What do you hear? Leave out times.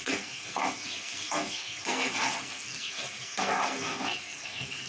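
A steel spatula stirs fresh tomato pieces into an eggplant-and-egg fry in a frying pan, with repeated clicks and scrapes against the pan.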